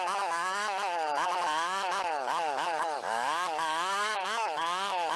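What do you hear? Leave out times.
Honda 50 mini bike's small single-cylinder four-stroke engine running under way, its pitch rising and falling over and over as the throttle is opened and closed.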